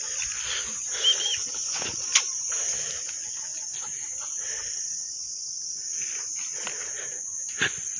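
Steady high-pitched drone of insects in the background, with a short chirp early on and two sharp clicks about 2.2 and 8 seconds in.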